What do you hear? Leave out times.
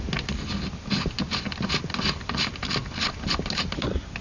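Irregular small clicks, taps and scrapes of hands handling cables and fittings while wiring a car audio capacitor and amplifier.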